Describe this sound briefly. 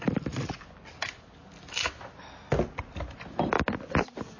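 Brief indistinct talking, with scattered clicks, knocks and rustles from the phone being handled and moved.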